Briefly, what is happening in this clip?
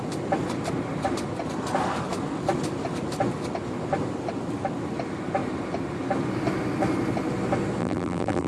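Lorry cab at road speed.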